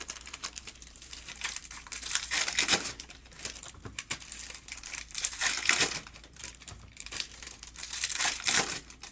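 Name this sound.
card pack wrapper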